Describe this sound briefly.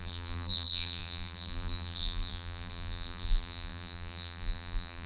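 Songbirds singing: scattered high chirps and several rapid, evenly pulsed trills, over a steady low rumble.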